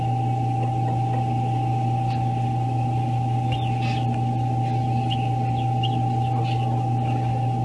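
Egg incubator running with a steady low hum and a constant higher whine from its fan and motor. A few faint, short high peeps come through in the second half, as a chick hatches in a pipped egg.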